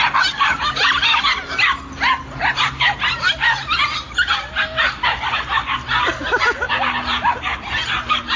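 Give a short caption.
A group of puppies yapping and yipping continuously, many short high-pitched barks in quick succession.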